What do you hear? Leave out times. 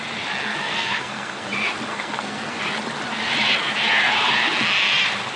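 Steady rush of river water.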